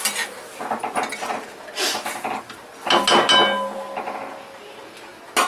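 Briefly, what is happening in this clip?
Long steel ladle stirring a thin curry in a metal kadhai, scraping and clinking against the pan.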